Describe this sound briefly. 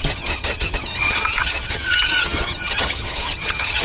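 A fast run of high chirping squeaks and ticks from a graver cutting scrollwork into an aluminum pedal cover, the audio sped up along with the footage.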